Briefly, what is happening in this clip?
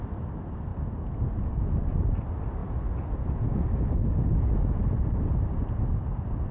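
Wind buffeting the microphone of a camera on a climbing balloon payload.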